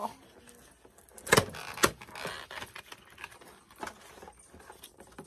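Cardboard-and-plastic doll box being handled and pulled open: crinkling and rustling of the packaging, with two sharp snaps about a second in and a few lighter taps after.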